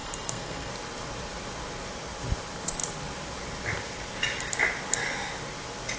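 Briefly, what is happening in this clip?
Sparse sharp clicks of a computer mouse and keyboard, in small clusters with pauses between them.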